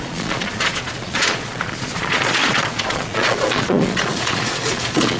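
Handling noise at a desk in a meeting room: scattered light knocks and rustles, with a duller thump about four seconds in, over a steady low hum.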